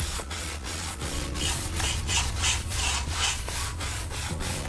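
Paintbrush scrubbing acrylic paint onto a canvas in quick short strokes, about three a second.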